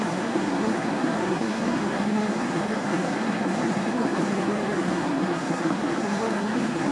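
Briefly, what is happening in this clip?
Steady whir of ventilation fans moving air, even in level throughout, with a faint low hum in it.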